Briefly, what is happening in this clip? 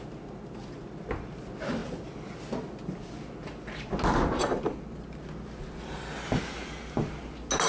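Kitchen handling sounds: a refrigerator door and dishes or containers being handled, making scattered knocks and clatter.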